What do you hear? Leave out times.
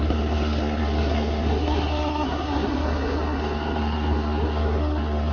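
Pickup truck engine idling steadily, with a low, even drone.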